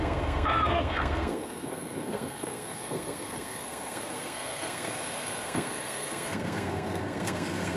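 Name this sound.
vehicle ambience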